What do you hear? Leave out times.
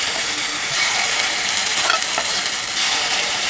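Ghee appam batter sizzling as it is poured into hot ghee in the cavities of a paniyaram pan, a steady hiss with small pops and crackles.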